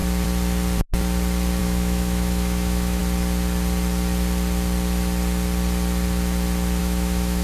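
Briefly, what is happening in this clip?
Steady electrical mains hum, a low tone with a ladder of buzzing overtones over a constant hiss.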